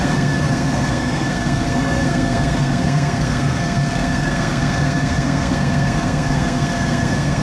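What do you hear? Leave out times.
Small Kubota tractor's engine running steadily, driving a front-mounted snowblower as it throws snow, heard from inside the cab, with a thin high whine over the engine hum.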